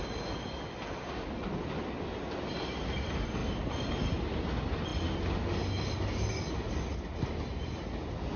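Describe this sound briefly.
A train running on rails, a steady rumble with high wheel squeal that comes and goes.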